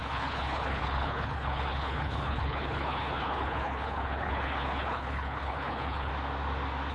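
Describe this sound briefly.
Scania R500 truck's V8 diesel on straight pipes, a deep steady drone that grows louder as the truck approaches.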